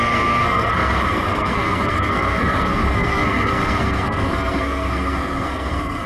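Motobi BS1 50cc scooter, only partly derestricted, running along at road speed, its engine note easing down a little about half a second in. Wind rumble on the microphone underneath.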